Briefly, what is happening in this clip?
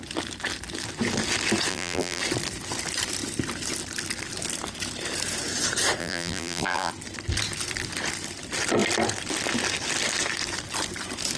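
Disposable plastic gloves crinkling as a fried chicken drumstick is handled and eaten close to the microphone. Scattered sharp crackles and crunches punctuate it.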